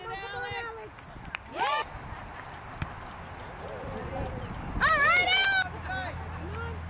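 Shouts and calls from players and spectators across a soccer field, several brief ones with the loudest about four and a half seconds in. A low steady hum comes in about five and a half seconds in.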